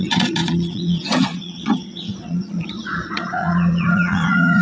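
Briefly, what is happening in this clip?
Several sharp wooden knocks as a wooden beehive box is handled, over a steady low hum, with birds chirping in the background.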